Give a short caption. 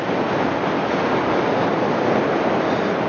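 Wind buffeting the microphone on an exposed slope.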